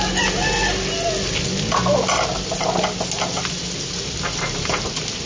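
Chicken skins deep-frying in hot oil: a steady bubbling sizzle with crackling pops, loudest in a cluster of pops about one and a half seconds in.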